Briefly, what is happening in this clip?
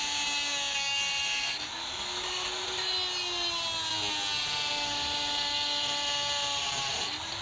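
Handheld electric power tool spinning a pink mounted grinding stone against a steel knife blade: a steady motor whine over a grinding hiss.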